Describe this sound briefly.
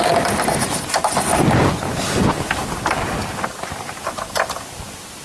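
Hands working in a diesel engine bay with the engine off: irregular rustling and scraping as a wiring harness and plastic connectors are handled and pushed past hoses, with a few sharp clicks and knocks.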